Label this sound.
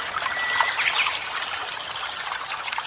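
trickling water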